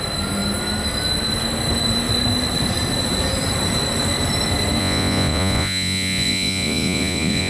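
WESTbahn Stadler KISS double-deck electric multiple unit rolling past along the platform, a steady rumble of wheels on rails with a faint electric whine rising slowly in pitch.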